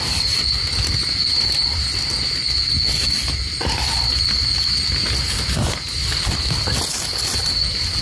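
Steady high-pitched insect call, with scattered crackles and taps as a hand rustles through twigs, leaf litter and soil to pick mushrooms. The sharpest tap comes about five and a half seconds in, and a few more cluster near the end.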